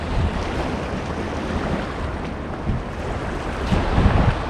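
Small waves washing and splashing against the rocks of a jetty, with wind rushing over the microphone. The noise grows louder about four seconds in.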